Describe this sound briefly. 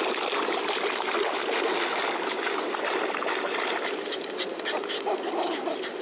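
Shallow beach water lapping and rippling at the shoreline, with small dogs scuffling at play.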